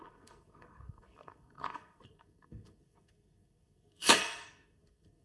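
Soft squeaks and rubbing from a liquid-filled rubber balloon being handled, then one sharp, loud snip about four seconds in as scissors cut through the balloon's neck.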